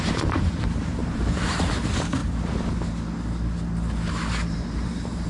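A fleece blanket being handled: a sharp flap as it is shaken out about half a second in, then soft rustling as it is folded. A steady low hum runs underneath.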